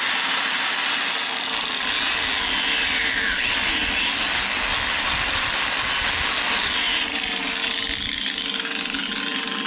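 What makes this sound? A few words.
angle grinder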